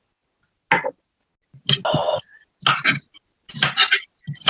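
Kitchen knife slicing a radish on a plastic chopping board: several sharp, irregularly spaced taps of the blade hitting the board.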